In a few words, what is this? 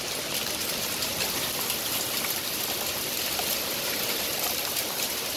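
rain, generator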